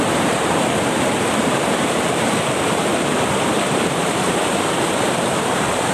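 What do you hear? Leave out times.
Mountain stream rushing over boulders in small cascades, making a loud, steady rush of water.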